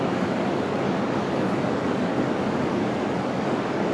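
Steady, even rushing ambience of a large indoor ice-skating hall, with no distinct events.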